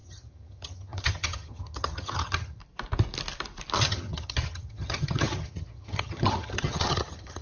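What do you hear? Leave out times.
Crinkling and rustling of plastic packets and sequins being shaken out onto slime, in bursts.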